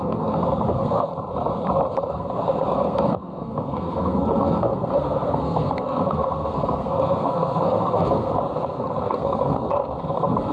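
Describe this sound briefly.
Muffled, steady rushing of wind and tyres from a cyclocross bike being ridden, heard on the rider's own camera.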